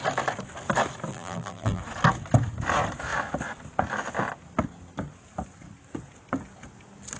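A horse's hooves knocking on wooden boards as it walks across a raised plank obstacle: slow, uneven hollow knocks, about two a second.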